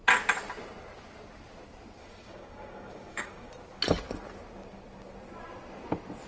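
Glassware on a table: a few light knocks and clinks, the loudest about three and a half seconds in, over quiet room tone.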